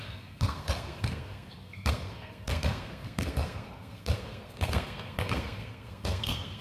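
Handballs thudding irregularly, about two a second, as they are passed, caught and bounced on the floor of a reverberant sports hall, with a brief shoe squeak on the court.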